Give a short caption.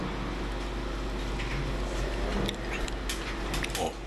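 A steady low machine hum, with a few scattered light clicks and knocks.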